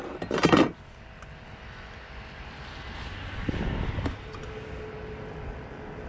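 Wind rumbling on an open-air head-mounted microphone, with a brief scuffle of handling near the start and again around three and a half seconds in. A faint steady hum comes in about halfway through and holds.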